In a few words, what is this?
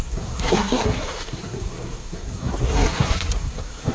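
kayak paddle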